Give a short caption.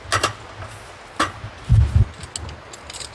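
Aluminium slats of a roll-up camp table clattering as the top is unrolled and laid onto its folding frame.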